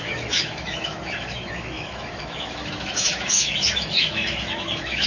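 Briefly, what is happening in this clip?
Budgerigars chattering.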